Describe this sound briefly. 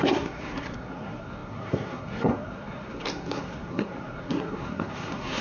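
Hands opening and unpacking a cardboard shoe box: sharp knocks and taps from the lid and box.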